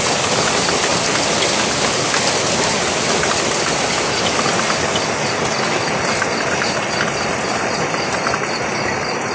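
Steady rain falling, an even hiss with scattered drops ticking close by.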